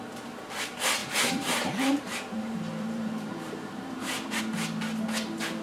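Wide flat paintbrush loaded with acrylic paint scraping across stretched canvas: a quick run of brush strokes about half a second in and another near the end.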